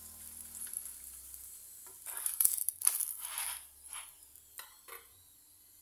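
Roti sizzling in ghee on a hot tawa (flat iron griddle), with a steel spoon scraping over the bread as the ghee is spread. A run of louder scrapes and a sharp click comes about two to four seconds in.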